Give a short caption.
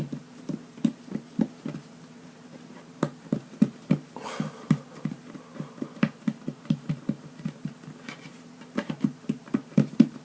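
Hands patting and pressing play dough flat on a wooden table.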